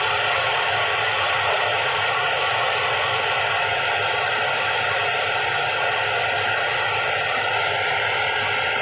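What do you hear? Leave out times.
Battered banana slices frying in hot oil in a stainless steel pan, a steady sizzle.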